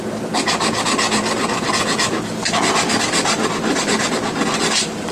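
Scratch-off lottery ticket being scratched off in quick repeated strokes, a soft rasping that starts about half a second in and stops about five seconds in.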